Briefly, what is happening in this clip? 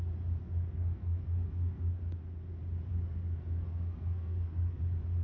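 Steady low mechanical rumble, like a nearby engine or machinery running.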